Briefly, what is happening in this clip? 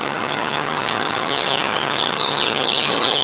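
Wren singing.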